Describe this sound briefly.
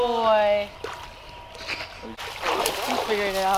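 A dog splashing and sloshing in shallow water at a canal bank, in two bouts, with a drawn-out call over each.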